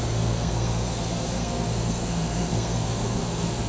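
A steady low hum with an even hiss underneath, unchanging throughout.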